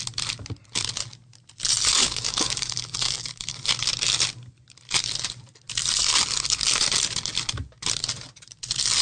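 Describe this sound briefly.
2020 Bowman Draft trading-card pack wrappers being torn open and crinkled, in repeated bursts of rustling with short silent gaps between them.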